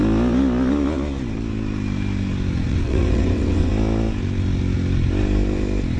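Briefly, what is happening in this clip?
KTM 250 SXF four-stroke single-cylinder dirt bike engine running hard while being ridden, its pitch repeatedly climbing and dropping as the throttle opens and closes. Frequent knocks and rattles from the bike run through it.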